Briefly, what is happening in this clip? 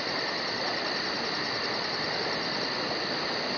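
Steady chorus of insects, several shrill trills overlapping without a break, one of them a very fast, high pulsing.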